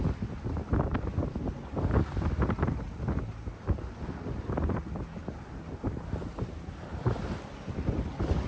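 Wind buffeting the microphone in uneven gusts over water rushing and splashing along the hull of a Compromis 777 sailing yacht as it cuts through the waves under sail.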